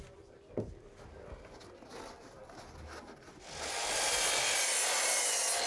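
DeWalt sliding miter saw cutting through a wooden board. The cut starts about four seconds in and lasts a couple of seconds, then the blade's pitch falls as it spins down near the end.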